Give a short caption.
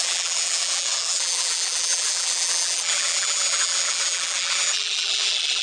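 Angle grinder running and grinding down a cast aluminum part, a steady high whine over a harsh grinding noise. The whine jumps abruptly in pitch a few times.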